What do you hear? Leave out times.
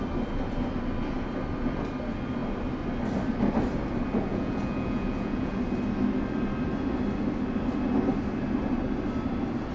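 Inside a London Underground S7 stock (Bombardier Movia) passenger car, the train running: a steady rumble of wheels on rail with faint steady tones above it and a few light clicks.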